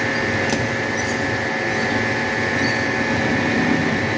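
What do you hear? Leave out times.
Milling machine running steadily.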